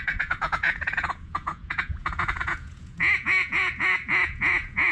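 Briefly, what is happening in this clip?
Mallard duck call blown close by in a hunting blind.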